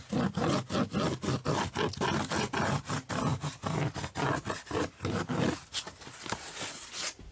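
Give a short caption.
Scraping and crinkling as a fiberglass insulation batt and a cardboard template are handled against a paper-faced insulated wall, with rapid scratchy strokes throughout.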